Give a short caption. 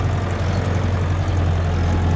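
Zetor tractor's diesel engine running as the tractor drives off, heard from inside the cab.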